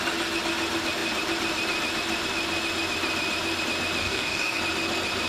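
Hole saw in a tube notcher cutting through a small-diameter pipe: a steady machine run with a thin, high, steady whine over the cutting noise.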